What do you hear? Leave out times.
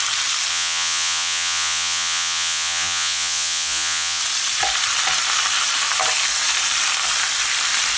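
Marinated pork chops sizzling steadily in a ridged cast-iron grill pan, with a few small pops of fat here and there.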